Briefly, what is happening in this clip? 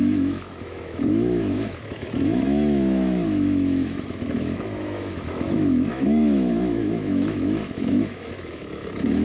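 Two-stroke engine of a Beta X Trainer 300 dirt bike being ridden on a trail, its note rising and falling in quick swells as the throttle is worked, with a few brief dips where it drops off.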